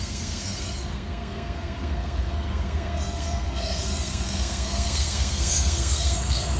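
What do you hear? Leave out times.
BNSF intermodal freight train passing.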